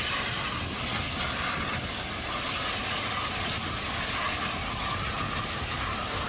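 Motorcycle engulfed in a large fire: a steady, even rushing noise of the flames.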